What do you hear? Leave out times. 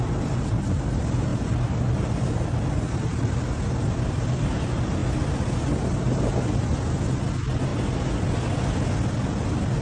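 Steady rushing of churning sea water and spray against a ship's hull, with wind on the microphone and a low machinery drone underneath, as the anchor is heaved up.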